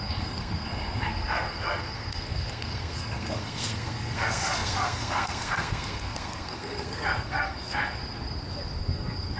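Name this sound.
dog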